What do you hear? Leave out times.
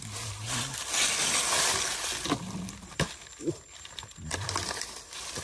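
Dry leaves rustling and scraping, with a few sharp knocks, as someone digs at a burrow under a tree root with a hatchet.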